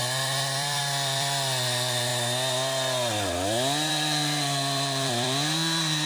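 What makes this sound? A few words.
chainsaw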